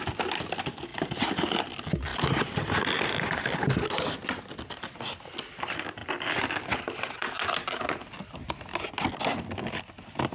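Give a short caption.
Clear plastic blister packaging and a cardboard box being handled and pulled apart to unpack a toy remote-control car, crinkling and crackling with many sharp clicks.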